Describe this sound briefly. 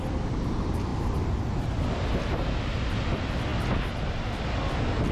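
Large waterfall in monsoon flood, a huge volume of water plunging over a cliff: a loud, steady rushing noise with a deep low rumble.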